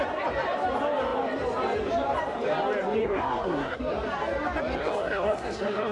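Overlapping chatter of many people talking at once in a large room.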